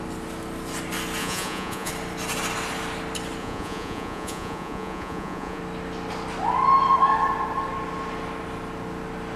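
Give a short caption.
Steady hum of indoor ice-rink machinery, holding several constant low pitches, with a few brief swishes of skate blades on the ice.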